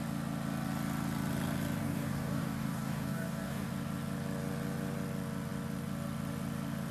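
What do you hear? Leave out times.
Engine of a remote-controlled tracked slope mower running steadily as the machine drives over grass.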